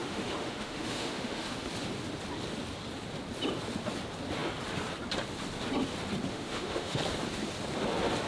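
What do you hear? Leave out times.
Lions growling over a warthog kill.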